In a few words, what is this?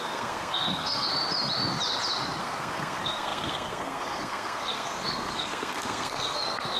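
treecreeper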